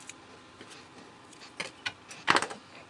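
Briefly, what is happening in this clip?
Small clicks and light scrapes as the layers and small parts of a dismantled electrochemical gas sensor are handled and set down on a work surface.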